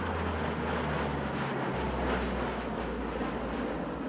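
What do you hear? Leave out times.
Lockheed C-130 Hercules' four turboprop engines and propellers droning loudly on a low pass.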